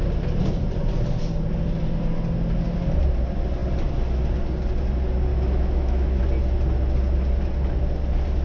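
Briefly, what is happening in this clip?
Scania city bus under way, heard from the driver's seat: a steady low engine and road rumble with faint tones that drift slightly up and down in pitch.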